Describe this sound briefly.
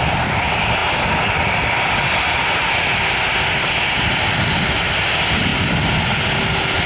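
Airbus A321 jet engines running at low power as the airliner taxis along the runway: a steady rumble and hiss with a high engine whine on top.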